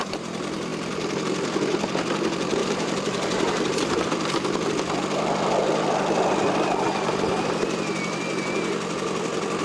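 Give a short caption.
Steady running noise of a ride-on live steam Shay train in motion, with its wheels rolling on the rails.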